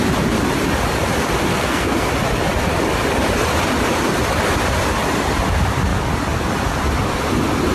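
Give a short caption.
Ocean surf breaking and washing up the sand in a steady wash of noise, with wind rumbling on the microphone.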